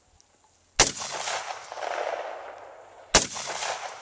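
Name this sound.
rifle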